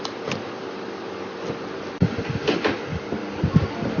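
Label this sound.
miter saw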